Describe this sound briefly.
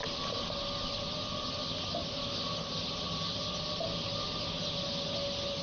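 Raw potato slices being set by hand into a cast-iron Dutch oven.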